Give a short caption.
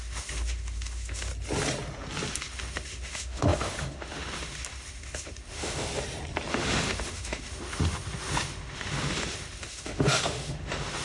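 Fingers digging into and squeezing a heap of crushed yellow gym chalk: soft, dry crunching and crumbling of the powder. Now and then there is a sharper crunch as a firmer clump breaks.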